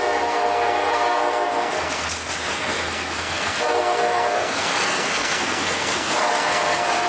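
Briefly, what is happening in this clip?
Wheeling & Lake Erie diesel freight train approaching and passing, its engine and wheel rumble growing louder.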